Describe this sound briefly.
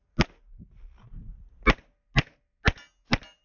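Pistol shots from a 9mm CZ Shadow 2 Optics Ready, about fifteen in all, fired in pairs and short strings with pauses between. A short metallic ring follows a few of the shots.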